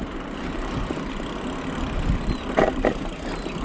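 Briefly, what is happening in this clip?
Mountain bike rolling over a dirt singletrack: tyre noise and rattling from the bike.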